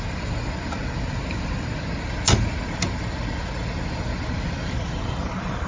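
A sharp click from the Hermes Baby typewriter's mechanism as it is handled, about two and a half seconds in, followed half a second later by a fainter click, over a steady low background rumble.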